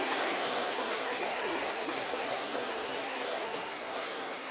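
Enclosed autorack freight cars rolling past, their steel wheels on the rails making a steady rolling noise that slowly grows quieter.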